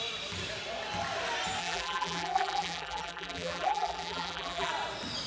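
Basketball game sounds in a gym: players and spectators calling out in overlapping voices, with a ball bouncing on the hardwood court.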